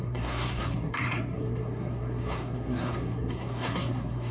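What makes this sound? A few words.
kitchen handling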